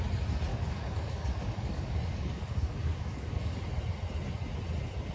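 Steady low rumble of a train running along an electrified main line.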